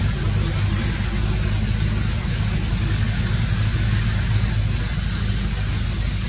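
A steady low engine-like hum with an even high hiss over it.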